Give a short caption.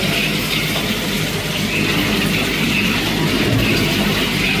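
Steady rush of running water with a low hum beneath it.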